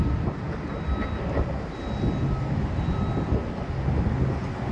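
Diesel engines of demolition machinery, an excavator and a skid-steer loader, running with a steady low rumble. A faint beep repeats about once a second.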